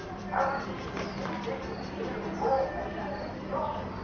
in the Park, Birds and cicadas, A lot of people are doing aerobics
Playing badminton
Zoom H2n MS+XY
Hualien City, Hualien County, Taiwan, 29 August 2014, ~07:00